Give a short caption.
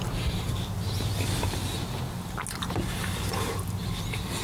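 Close-miked chewing of a mouthful of cauliflower-crust pizza: soft wet mouth clicks.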